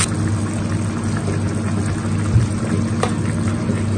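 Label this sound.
frying pan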